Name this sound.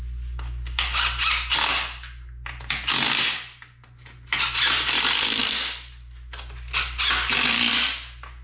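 cordless drill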